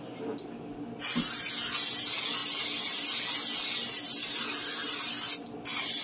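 Aerosol butter cooking spray hissing from the can into a frying pan: one long spray starting about a second in, a brief break near the end, then a second spray.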